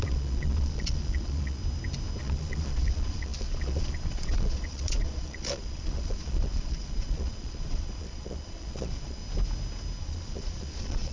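Dashcam recording inside a car's cabin: low rumble of the car rolling slowly over a rough, unpaved yard. For the first half a turn-signal indicator ticks evenly about three times a second while the car turns, ending with two sharper clicks about halfway through; light knocks follow.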